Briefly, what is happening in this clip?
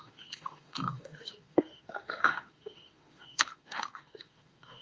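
Two people eating with spoons from plastic plates: light clicks and scrapes of the spoons and chewing sounds.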